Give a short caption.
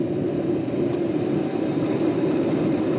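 Boeing 777-200's Pratt & Whitney PW4000 turbofans at takeoff thrust, heard from inside the cabin during the takeoff roll.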